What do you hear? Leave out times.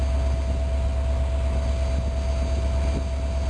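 EMD SD45 diesel-electric locomotive and its 20-cylinder engine moving slowly past at close range.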